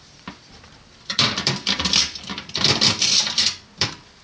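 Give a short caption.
Rear seat cushions of a Ford F-150 SuperCrew being folded down over an under-seat storage box: clattering knocks and clicks from the seat hinges and latches. They come in two bursts.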